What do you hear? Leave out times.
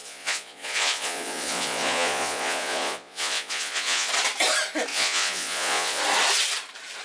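A hand rubbing and pressing across the floor, smoothing down black tape laid over the seams of a painted plank subfloor.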